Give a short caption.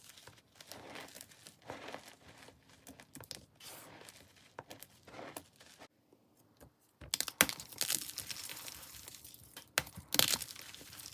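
Hands snapping and crushing soft blocks of chalk into powder: irregular sharp cracks and crunches with crumbly rustling between them.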